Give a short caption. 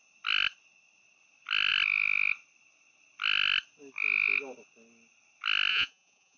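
A male gray treefrog giving its advertisement call.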